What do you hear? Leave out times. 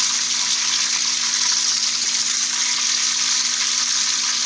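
Chicken pieces frying in hot cooking oil in a wok: a steady, dense sizzle that holds even throughout.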